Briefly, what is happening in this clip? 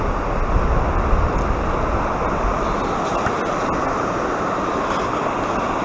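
Steady rush of a stream pouring over riffles and a low weir.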